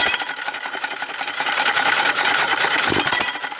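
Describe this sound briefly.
Restored Japy single-cylinder stationary engine running on its hit-and-miss governor.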